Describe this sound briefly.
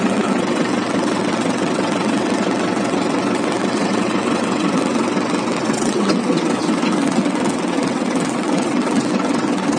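Tractor's diesel engine running steadily while the tractor drives along in gear, heard from the driver's seat: an even, fast clatter with no change in speed.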